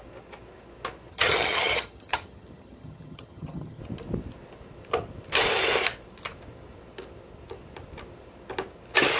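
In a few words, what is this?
power screwdriver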